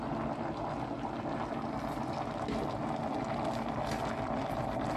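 Steel pot of pig trotters, greens and eggplant chunks simmering on the heat: a steady crackly bubbling, with one sharp click about two and a half seconds in.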